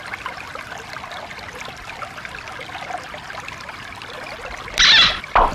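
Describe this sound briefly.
Shallow stream trickling steadily over rocks.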